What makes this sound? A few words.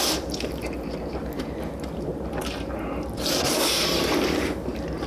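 slurping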